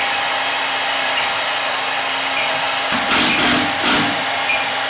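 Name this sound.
CNC router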